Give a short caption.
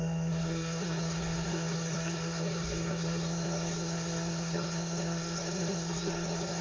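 Electric cream separator running with a steady motor hum as its bowl spins.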